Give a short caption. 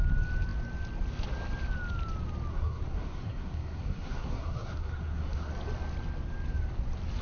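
Steady wind noise on the microphone, low and heavy throughout. Two long, thin whistles sound over it.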